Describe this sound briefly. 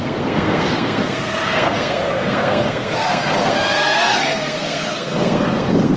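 Wind rushing over a ski-run camera and skis hissing through snow at speed.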